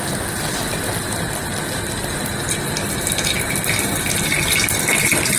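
Hot hedgehog mushroom juice pouring in a thin stream from a saucepan into a glass bowl. It is a faint steady trickle that gets a little louder and more splashy about halfway through as liquid collects in the bowl.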